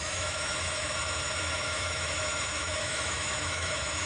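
Small handheld electric craft heat tool blowing air, drying freshly applied chalk paste. It switches on with a click at the start and gives a steady rush of air over a constant motor whine.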